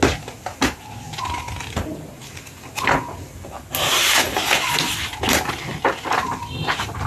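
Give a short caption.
Pages of a thick paperback book being flipped by hand: faint, scattered paper flicks and rustles.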